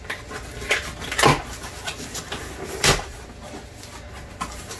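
Cardboard shipping box being handled and worked open by hand: a few light scrapes and knocks, with two sharp knocks about a second and a half apart.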